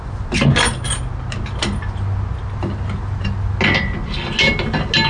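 Hand tools clinking and knocking against steel while motor mount bolts are tightened: a few scattered sharp metallic clinks, some ringing briefly, over a low steady hum.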